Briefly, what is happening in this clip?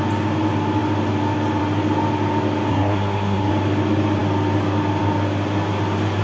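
Wood-pressed (ghani) oil mill running: its electric drive turns a wooden pestle round a steel bowl of crushed mustard seed.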